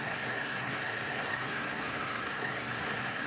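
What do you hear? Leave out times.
Car engine running with the air conditioning switched on, giving a steady high-pitched squeal over the engine noise.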